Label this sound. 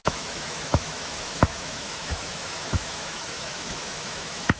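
knocks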